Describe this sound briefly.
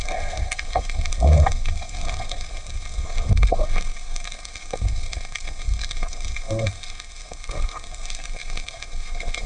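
Water sloshing and bubbling heard through an underwater camera housing, with a steady low rumble and scattered clicks and knocks from the speargun and shaft being handled.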